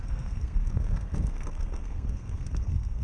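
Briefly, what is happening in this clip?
Wind buffeting a helmet-mounted camera's microphone over the rumble of mountain bike tyres rolling down dirt and gravel trails, with rapid small clicks and rattles from the bike.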